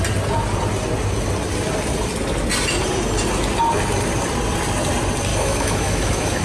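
Steady background noise of a buffet restaurant: a constant low hum under a general din, with two short sharp clinks, most likely utensils or dishes, about three and four seconds in.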